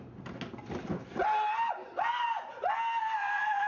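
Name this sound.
scream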